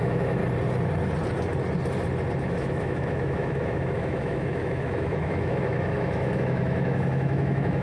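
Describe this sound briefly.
Mercedes-Benz Citaro city bus heard from inside the passenger cabin on the move: a steady engine drone over road noise, the engine note rising and easing a little.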